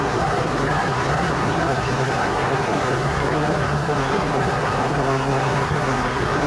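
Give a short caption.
Steady road noise inside a moving car's cabin: a constant low hum from the engine and tyres under a wide hiss of driving noise.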